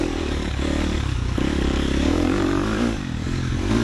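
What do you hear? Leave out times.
KTM 250 SXF dirt bike's single-cylinder four-stroke engine running under load as it is ridden off-road. Its pitch rises and falls with the throttle, and it drops off briefly a few times.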